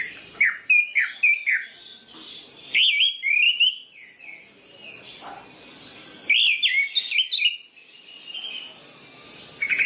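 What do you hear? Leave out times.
Orange-headed thrush singing in short bursts of rapid, varied whistled notes with pauses between them, over a steady high-pitched hiss.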